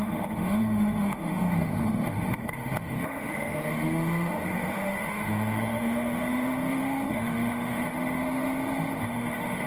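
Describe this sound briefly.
Citroën Saxo VTS rally car's four-cylinder engine heard from inside the cabin, revving hard with its pitch climbing and dropping again and again at the gear changes, over loud road and tyre noise.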